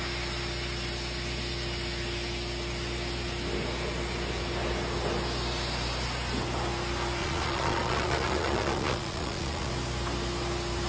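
Steady drone of a motor running in a mobile grooming van, with a constant hum and an even whooshing noise.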